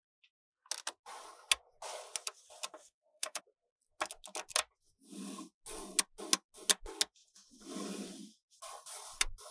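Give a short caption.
Small magnetic balls clicking and snapping together as strands of them are laid onto a flat panel of balls by hand: irregular sharp clicks, some single and some in quick clattering runs.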